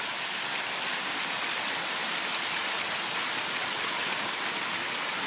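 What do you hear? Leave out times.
Water splashing from spouts and spilling over the low stone weirs of terraced garden pools.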